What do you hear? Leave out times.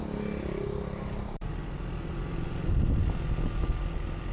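Motorbike-ride traffic noise: a steady rumble of engines and road, with a couple of louder bumps.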